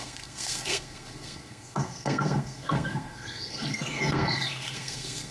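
A few knocks and clunks as a lawn tractor's front wheel is handled and slid onto its stub axle, the loudest about four seconds in.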